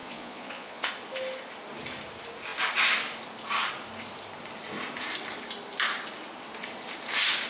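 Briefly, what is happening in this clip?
Marinated coot halves being threaded onto long flat metal skewers: wet squelches and drips of marinade, with scattered clicks and knocks of the metal skewers against each other and on a plastic cutting board.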